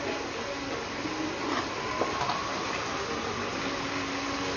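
Oil sizzling steadily in an iron kadai as fried chicken skin is scooped out, with a few short scrapes and clicks of a metal spoon against the pan about two seconds in.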